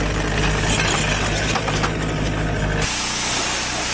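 A Takeuchi compact track loader's diesel engine idling steadily. About three seconds in this cuts abruptly to the loud, even hiss of a pressure washer spraying, with the pressure washer's small engine running underneath.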